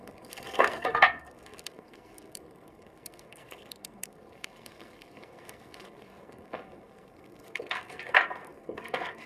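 Burning lump charcoal crackling with scattered small pops, with two louder spells of hard clinking and clattering, about half a second in and again from about seven and a half seconds in.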